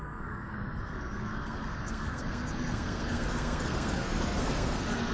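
Wind and surf at a beach: a steady rushing noise that grows louder about two seconds in.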